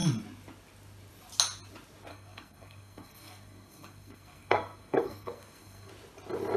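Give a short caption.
Metal fork clinking and scraping against a small plate while eating: several separate sharp clinks.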